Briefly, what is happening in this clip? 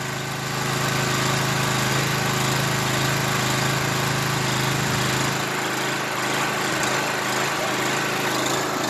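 Gas-engine pressure washer running.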